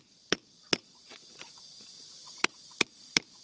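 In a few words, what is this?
digging tool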